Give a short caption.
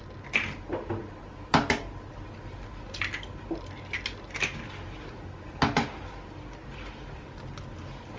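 Eggs being cracked against a bowl and dropped in: a series of short, sharp knocks and clinks of shell on dish.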